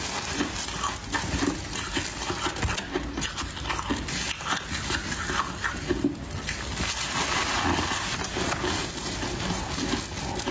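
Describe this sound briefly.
Freezer frost crunching and crackling as it is squeezed and packed between plastic-gloved hands, a dense run of small crackles close to the microphone.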